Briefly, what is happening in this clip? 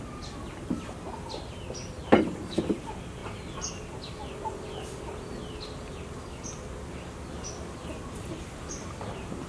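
Wooden rolling pin knocking and rolling against the tabletop as dumpling dough is rolled thin.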